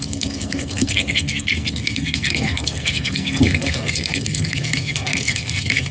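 Metal spoon stirring and scraping a paste mixture against a glass bowl, a dense run of rapid small clicks and scrapes over a low steady hum.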